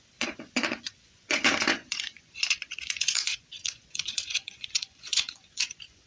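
Small plastic doll and its stiff plastic clip-on dress handled and pressed together: an irregular run of plastic clicks, taps and scraping rustles, ending in a sharp click as the dress goes on.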